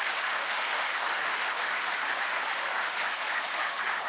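Audience applauding: dense clapping from many people that starts suddenly and dies away near the end.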